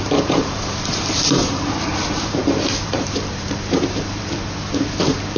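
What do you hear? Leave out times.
Scalpel and fingers working a squirrel's skin off the lower jaw: faint, irregular small clicks and soft wet taps.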